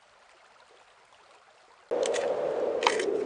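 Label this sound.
panda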